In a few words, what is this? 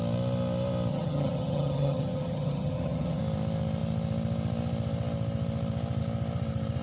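motorcycle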